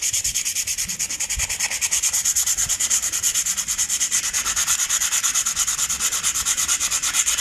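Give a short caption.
Sandpaper rubbed back and forth by hand along a rusty steel knife blade, scraping off the rust.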